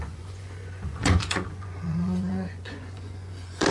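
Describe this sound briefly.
Wooden cabinet doors and their latches being handled.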